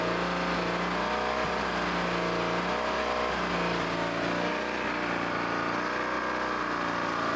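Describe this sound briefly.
BMW R1150RT's boxer twin engine held at raised revs, around 3,500 rpm, while its throttle bodies are balanced.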